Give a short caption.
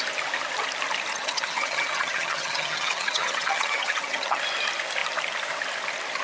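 Forest stream flowing: a steady babble of running water with many small splashes and trickles.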